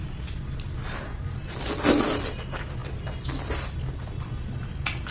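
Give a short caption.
Close-up eating sounds of a person chewing noodles, with a few short louder bursts spread through and small clicks in between, over a steady low hum.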